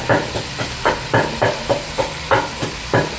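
Pestle pounding spices in a mortar: a steady run of sharp strikes, about three a second, each with a short ring.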